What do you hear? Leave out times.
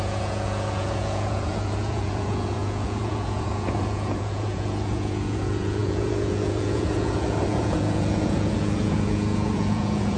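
Air-cooled Volkswagen flat-four engine of a Meyers Manx Resorter dune buggy running while driving, heard from the open driver's seat. The engine note is steady.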